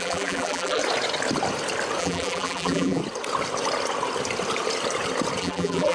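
Swimming-pool water trickling and lapping, then a sudden loud splash as a swimmer bursts up out of the water about five and a half seconds in. This is followed by loud, rapid, repeated voice sounds, about five a second.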